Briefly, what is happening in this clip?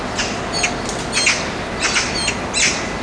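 Eurasian magpies calling: short, harsh, grating "pkia" and chattering "pkiakia" calls mixed with softer "reeh" notes, in irregular clusters.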